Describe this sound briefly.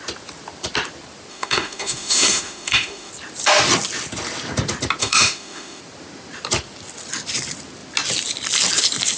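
Gloved hands handling an M.2 SSD inside an opened laptop: rustles and small clicks as the drive is pushed into its slot and pressed flat.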